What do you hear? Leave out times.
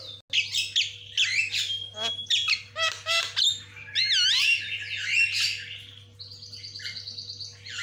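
Javan myna (jalak kebo) singing in a fast, chattering stream of chirps, whistles and squawks.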